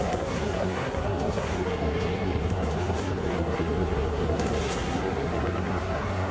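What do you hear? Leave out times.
Metro train running on the elevated track overhead.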